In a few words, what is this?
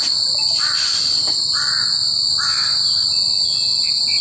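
insects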